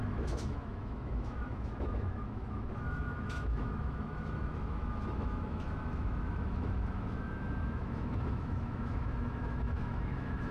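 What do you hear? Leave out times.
Diesel railcar running along the line, heard from inside the front of the car. A steady engine and wheel rumble carries whine tones that slowly rise in pitch, with occasional sharp clicks as the wheels cross rail joints.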